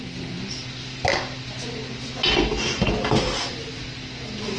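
Enamelled metal baking pan clinking and clattering as it is handled on the counter: one sharp clink about a second in, then a run of knocks and clatter a second later, over a steady low hum.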